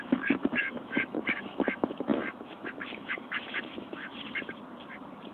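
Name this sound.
duck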